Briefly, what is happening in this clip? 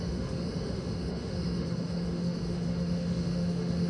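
Steady cabin drone inside a Boeing 717 taxiing with its engines at idle: one low hum that holds throughout, over an even rush of air.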